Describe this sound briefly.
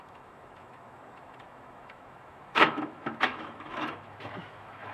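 Septic Genie's plastic canister knocking and scraping against the plastic septic riser as it is lowered in on its rope.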